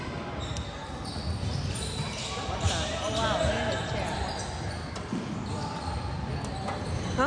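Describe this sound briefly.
Youth basketball game on a hardwood gym floor: sneakers squeaking in many short high squeals, a basketball bouncing, and voices echoing around the hall.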